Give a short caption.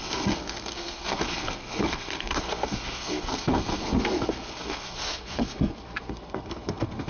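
Plastic shrink wrap being slit and peeled off a cardboard box, crinkling and crackling in irregular bursts, with sharp knocks as the box and knife are handled.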